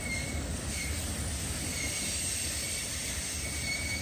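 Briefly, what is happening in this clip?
Two freight trains passing each other at close range, their cars rolling by with a loud, steady rumble of wheels on rail.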